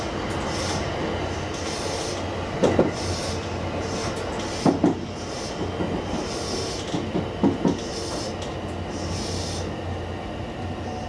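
Running noise of a JR West 225 series electric train heard from the cab, with the wheels clacking over track joints in three quick pairs.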